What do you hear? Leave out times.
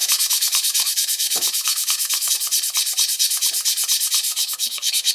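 400-grit sandpaper rubbing against an oak pen blank on a wood lathe: a steady hissing scrape with a fast, even pulsing.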